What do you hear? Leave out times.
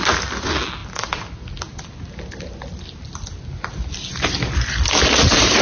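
Thick brown slime packed with foam beads being squeezed, pressed and stretched by hand, giving sticky squelches and crackling pops in irregular bursts.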